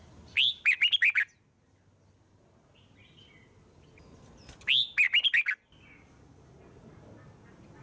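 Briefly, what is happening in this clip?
Red-whiskered bulbul singing.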